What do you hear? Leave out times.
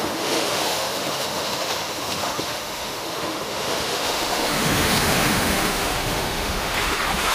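Ocean water sound: a steady wash of noise rising and falling in slow swells.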